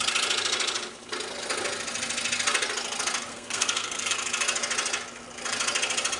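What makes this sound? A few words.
scroll saw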